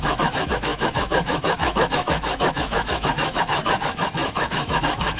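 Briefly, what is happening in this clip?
A garlic clove being grated on a plastic grater.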